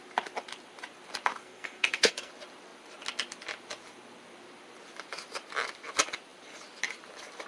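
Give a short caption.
Hands opening a small perfume bottle's packaging: scattered light clicks, scrapes and rustles as the bottle and its wrapping are worked free.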